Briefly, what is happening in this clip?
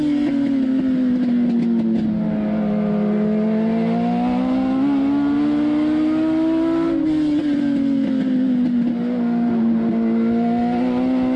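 INEX Legend car's Yamaha four-cylinder motorcycle engine racing, heard from inside the cockpit.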